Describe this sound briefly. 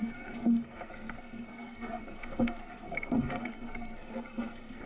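Outrigger canoe under way: water rushing and slapping along the hull, with frequent irregular knocks and splashes from the paddle strokes. A steady hum runs underneath.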